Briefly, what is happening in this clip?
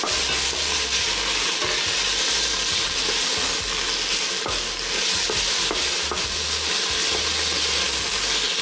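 Sliced onions sizzling and frying in a hot stainless steel pot while a wooden spatula stirs and scrapes them; the onions are being sweated.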